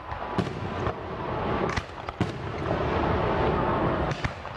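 Aerial firework shells bursting, several sharp separate bangs spread through these seconds.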